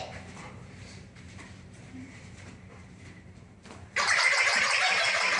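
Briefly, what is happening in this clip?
Wobble Wag Giggle Ball dog toy giggling in loud bursts as it is carried and tossed about, with a few sharp knocks early on.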